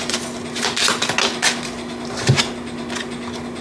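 A deck of oracle cards being shuffled by hand: a quick run of crisp card flicks and snaps over the first second and a half, then a single soft thump about two and a half seconds in as the deck is handled on the table.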